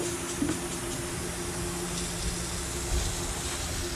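Steady hiss of shop air escaping from a turbocharged engine's intake tract, pressurized to about 30 PSI through a tire valve for a boost leak test, over a steady low hum.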